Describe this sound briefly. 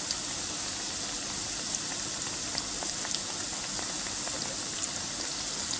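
Pakoras deep-frying in hot oil in a karai: a steady sizzle with scattered small pops and crackles.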